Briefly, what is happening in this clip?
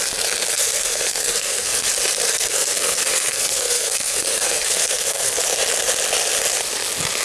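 A wild hog ham sizzling over burning charcoal on a small grill: a steady hiss full of small crackling pops as fat drips and flares on the coals.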